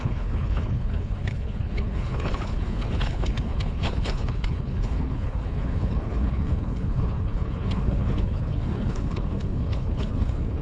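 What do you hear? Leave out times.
Steady low rumble of a bicycle ride on a city street, picked up by a camera riding along on the bike: tyre and wind noise with scattered light clicks and rattles, and car traffic around.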